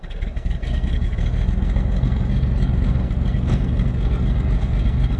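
1927 Daimler 25/85's six-cylinder Knight sleeve-valve engine running steadily, heard at the tailpipe as a dense, even exhaust rumble. It starts abruptly about a third of a second in.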